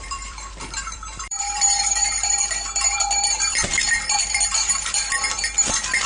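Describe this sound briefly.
Bells on a Krampus costume's belt ringing and rattling as the wearer shakes and lunges.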